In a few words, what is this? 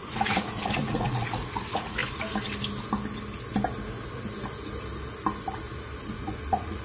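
water tap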